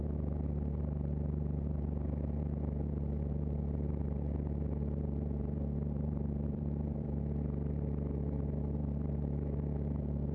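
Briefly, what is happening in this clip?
Van's RV-6 light aircraft's piston engine and propeller droning steadily in flight, heard from inside the cockpit.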